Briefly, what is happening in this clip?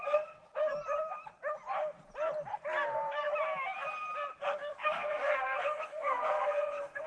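A pack of rabbit-hunting dogs baying in a continuous chorus, several voices overlapping, as they give tongue on a rabbit's trail.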